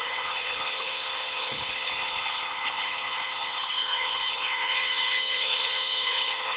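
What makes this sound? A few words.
trim router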